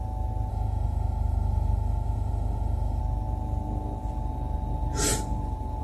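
A quick slurp of brewed coffee from a cupping spoon, sucked in with air, once about five seconds in, over a faint steady room hum.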